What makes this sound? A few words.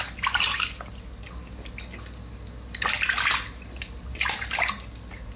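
bath water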